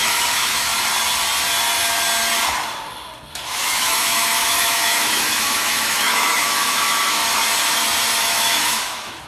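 Wall-mounted handheld hair dryer blowing steadily. It dips briefly about two and a half seconds in, picks up again, and fades out near the end.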